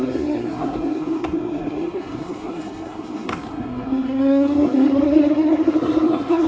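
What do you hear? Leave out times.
Several open-wheel racing cars running past one after another, their engine notes climbing as they accelerate and dropping at each upshift, with sharp cracks at the shifts.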